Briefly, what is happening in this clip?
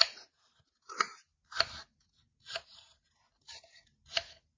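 Kitchen knife cutting through a peeled apple onto a wooden chopping board.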